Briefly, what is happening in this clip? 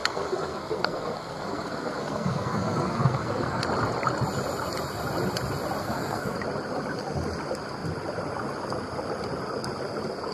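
Muffled underwater noise heard through a camera housing, with a scuba diver's regulator breathing.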